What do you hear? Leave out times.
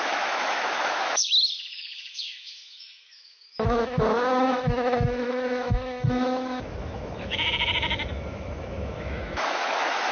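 Nature sound bed.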